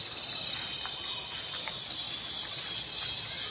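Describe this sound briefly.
Birds chirping in short, rapid, high calls over a steady high insect drone in a tropical forest.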